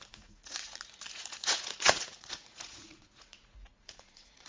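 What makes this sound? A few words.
card pack wrapper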